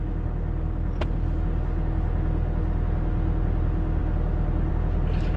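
Steady low rumble of a car heard from inside its cabin, with one faint click about half a second in.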